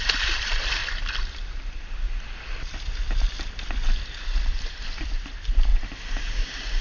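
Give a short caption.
Small surf waves washing and breaking along a sandy shoreline, with wind rumbling on the microphone.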